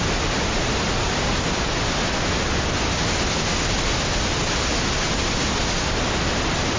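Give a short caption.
Steady pink noise, cycling between the unaltered signal and a narrow EQ band at 7 kHz.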